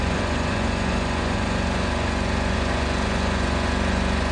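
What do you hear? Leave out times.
Air-cooled Lifan four-stroke engine of a long-tail mud motor running steadily at high throttle, driving the boat.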